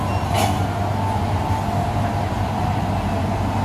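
Steady low rumble of city street traffic, with a double-decker bus's engine idling, and a short hiss about half a second in.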